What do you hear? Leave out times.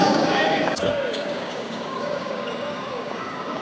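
Basketball arena sound during play: a ball bouncing on the hardwood court over steady crowd noise in a large hall.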